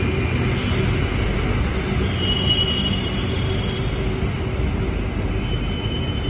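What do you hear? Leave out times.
An Alstom Metropolis C830 metro train running past along the tunnel track with a steady rumble of wheels and running gear.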